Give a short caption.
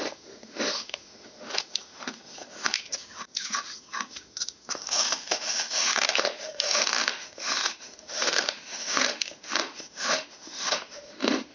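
Hard, frost-coated ice being bitten and chewed up close: dense, rapid crunching and cracking.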